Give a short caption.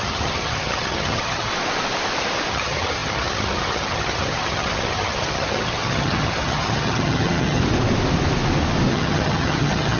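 Steady rain falling.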